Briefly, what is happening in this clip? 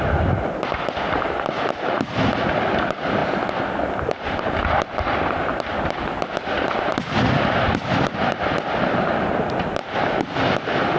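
Fireworks display going off continuously.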